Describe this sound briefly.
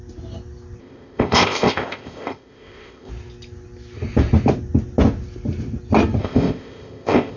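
Small hammer tapping a steel punch against a TRW power steering pump held on wooden blocks.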